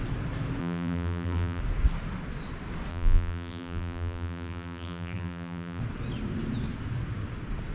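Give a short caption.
Insects trilling in a steady high pulse, with a repeating chirp beneath it. Low thumps come now and then.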